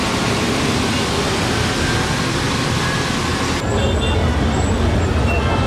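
City street traffic on a rain-wet road: vehicles passing with a steady hiss. About three and a half seconds in it cuts to a duller street ambience with a low rumble and a few faint high chirps.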